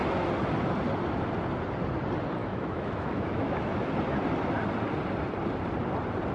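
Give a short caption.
Ocean surf: waves breaking and washing in a steady rush of noise.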